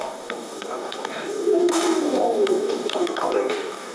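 A man's voice over the stage PA making a drawn-out sound that slides down in pitch, among several sharp, irregularly spaced hand claps.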